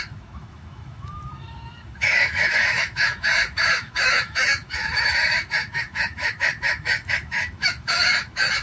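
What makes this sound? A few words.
chicken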